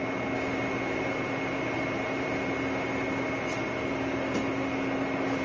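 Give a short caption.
Lucas model 41 horizontal boring mill running, turning a boring bar through an excavator quick-coupler's pin bore: a steady machine hum with a constant whine.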